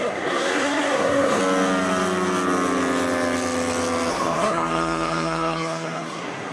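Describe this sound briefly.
Hirth 520 cc twin-cylinder boxer engine and large propeller of a giant-scale RC Jungmeister biplane model in flight. The engine note swells and fades as the pitch slides up and down through the manoeuvres.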